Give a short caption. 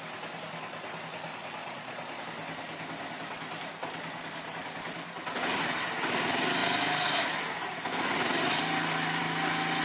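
Honda ECO 100 motorcycle's small single-cylinder four-stroke engine idling steadily.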